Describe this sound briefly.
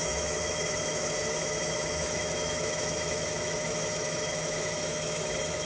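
Milling machine spindle running as a twist drill bores a 3/8-inch pilot hole in the cast vise body.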